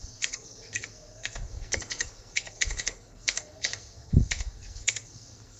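Computer keyboard being typed on: an uneven run of short key clicks, with one heavier thump about four seconds in.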